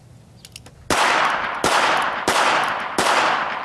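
Four .22 shots from a North American Arms mini revolver, the first about a second in and the rest about two-thirds of a second apart. Each sharp crack is followed by a long echo that dies away.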